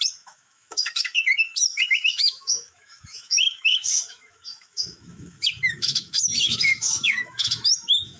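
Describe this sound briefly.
Cucak ijo (green leafbird) singing loudly and without pause.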